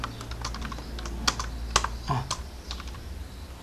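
Typing on a computer keyboard: irregular key clicks, with a couple of louder keystrokes about one and a half and two seconds in, over a faint low steady hum.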